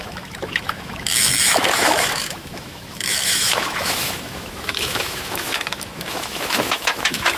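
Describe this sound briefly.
A hooked northern pike thrashing and splashing at the surface beside the boat as it is netted, in several irregular bursts of splashing with a few sharp knocks between them.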